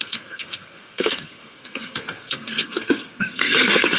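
Small hard-plastic toy pieces clicking and tapping as they are handled and pushed together. The light clicks come irregularly and get busier near the end.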